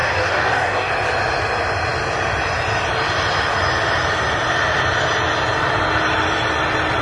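Jet engines of a regional jet with rear-mounted engines as it rolls along the runway: a steady rushing noise with a low rumble underneath.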